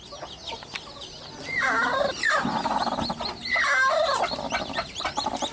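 Broody hen making two drawn-out clucking calls, about one and a half and three and a half seconds in, as her nest is uncovered and a hand reaches in to her. Under them runs a constant high-pitched peeping of newly hatched chicks.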